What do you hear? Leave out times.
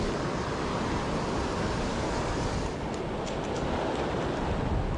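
Fast whitewater river rushing over boulders: a loud, steady rush of water with no let-up.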